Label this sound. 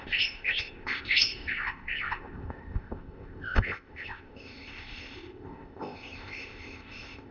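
budgie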